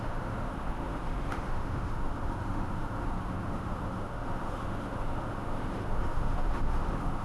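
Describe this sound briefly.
Mercedes-Benz Citaro C2 city bus standing at a stop with its engine idling: a steady low rumble.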